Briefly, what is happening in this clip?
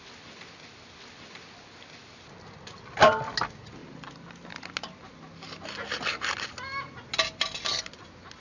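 Dry instant noodle blocks crackling and snapping as they are crushed by hand in an aluminium bowl.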